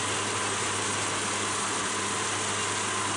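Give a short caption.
Kubota DC70 Plus crawler combine harvester running steadily under load as it cuts and threshes lodged rice: a constant engine drone under the even hiss of the threshing machinery.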